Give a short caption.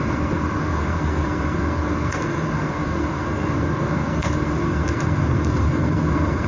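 Computer keyboard keystrokes.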